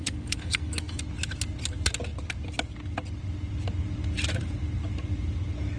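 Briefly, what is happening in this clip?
A motor vehicle engine idling steadily with a low rumble, while many light, sharp clicks and taps come in quick runs through much of it.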